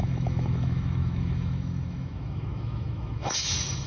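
A golf club striking a ball once, a single sharp crack about three and a half seconds in. Before it, a low rumble fades away over the first couple of seconds.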